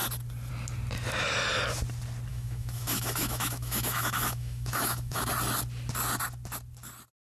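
Marker pen writing on a white surface: a string of short, irregular scratching strokes over a low steady hum. It cuts off suddenly near the end.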